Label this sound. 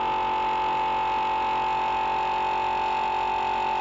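air compressor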